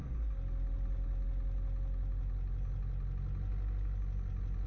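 Ford one-ton diesel dump truck engine running at idle while the hydraulic dump control lever is worked. About half a second in, the engine note drops lower and heavier, and a faint whine follows for a couple of seconds.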